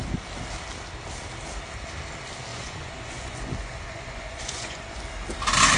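Krone BiG M 450 self-propelled mower conditioner at work: a steady low engine rumble, joined about five and a half seconds in by a much louder rushing noise as the machine draws close.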